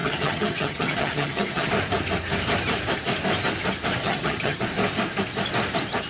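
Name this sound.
steam train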